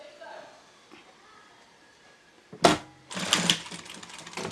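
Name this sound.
sewing machine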